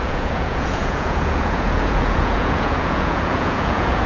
Perugia, Italia - the mouth of the Kennedy tunnel
same spot of the previous recording the day after with different mics
Perugia, Italy, 22 May 2014, ~15:00